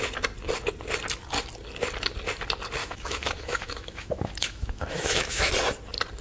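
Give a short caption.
Close-miked mukbang eating sounds: a person chewing and crunching handfuls of rice and chicken curry eaten by hand, with many sharp wet mouth clicks and a few louder bursts of chewing.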